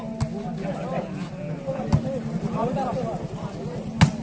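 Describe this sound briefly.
A volleyball being struck during a rally.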